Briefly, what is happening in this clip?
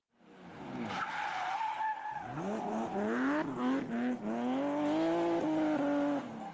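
A car engine revving hard, its pitch sweeping up and down again and again, with tyres squealing as the car skids.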